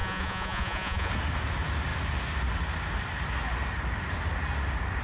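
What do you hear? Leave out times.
A vehicle engine running, a steady low rumble with no siren.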